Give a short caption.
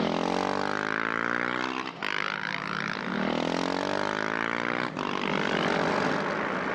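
A pack of KTM 690 Duke single-cylinder race bikes at racing speed, several engines overlapping, their pitch rising and falling as the riders shift gears and sweep past.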